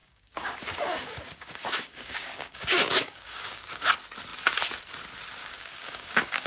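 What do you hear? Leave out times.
Plastic bubble wrap crinkling and rustling as it is cut open with scissors and pulled apart by hand, in irregular spells with a few short pauses.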